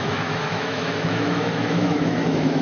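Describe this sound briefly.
A pack of hobby stock race cars racing on a dirt oval, their engines revving, rising and falling in pitch as the cars go around.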